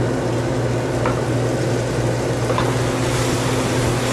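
Chopped fresh herbs frying in a hot stainless sauté pan on a gas burner, sizzling as oil is squeezed onto them. The sizzle grows louder in the second half, and a utensil taps the pan twice. A steady low hum runs underneath.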